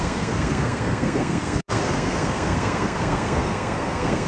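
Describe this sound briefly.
Heavy lake waves on Lake Huron crashing and washing up a sloping stone revetment, a continuous loud surf, with wind buffeting the microphone.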